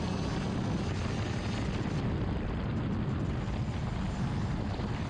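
Steady heavy rumble of a racing go-kart on track, as picked up by its onboard camera, with no clear engine pitch standing out.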